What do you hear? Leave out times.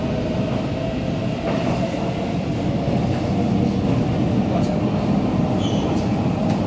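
Inside an SMRT C751B metro car (Kawasaki Heavy Industries / Nippon Sharyo) accelerating away from a station.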